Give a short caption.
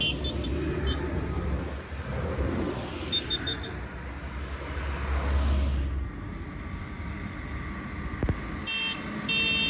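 Tractors driving past one after another on a wet road, their engines rumbling and swelling as each goes by over the hiss of tyres. Vehicle horns are tooted several times.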